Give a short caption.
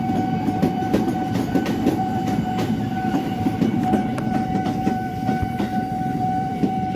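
Former JR East 205 series electric commuter train passing close by: a dense run of rapid wheel clicks over the rail joints on top of the cars' rumble.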